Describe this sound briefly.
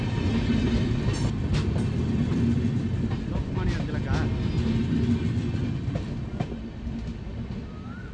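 An electric locomotive passes close by, its horn cutting off just as it arrives.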